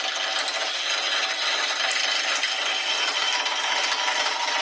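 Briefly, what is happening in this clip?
Wood lathe turning a wooden handle blank while a hand-held turning tool cuts into it, a steady rough scraping and chattering of the tool chewing off shavings over the hum of the spinning lathe.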